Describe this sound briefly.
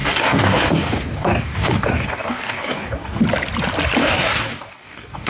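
Water splashing and sloshing beside a small boat as a hooked catfish is brought to the surface, with scattered knocks and handling noises.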